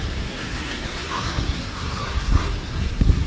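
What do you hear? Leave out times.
Rain falling on pond water, with wind buffeting the microphone in uneven low rumbles. A few sharp clicks stand out over it.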